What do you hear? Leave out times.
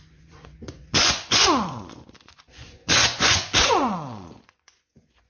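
Metal-on-metal work on a W126 Mercedes front-suspension mounting bracket. There are several loud bursts of clanking, each trailing off into a falling whine.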